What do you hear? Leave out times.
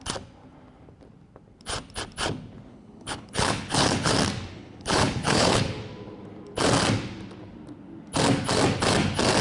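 Cordless impact driver running in a series of short bursts, each a rapid rattle of blows, as it tightens the screw of a worm-gear hose clamp onto a sight-gauge hose over a barbed elbow.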